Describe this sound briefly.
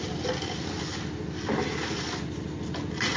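Concrete mixer truck running steadily while concrete is poured down its chute.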